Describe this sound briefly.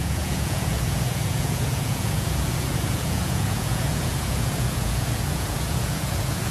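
Water spilling down a river weir's concrete spillway at low dry-season flow: a steady rushing noise with a deep rumble underneath.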